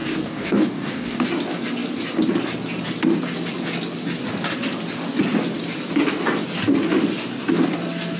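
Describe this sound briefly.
Irregular metallic clanks and knocks from a dairy barn's tie stalls, cows' neck chains striking the steel stall pipes as the cows move, over the steady hum of barn ventilation fans.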